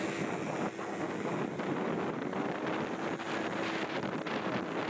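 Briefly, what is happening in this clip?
Quad ATV engines running steadily.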